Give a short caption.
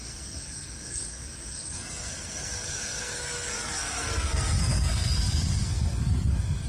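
FMS Yak-130 electric ducted-fan model jet flying past overhead.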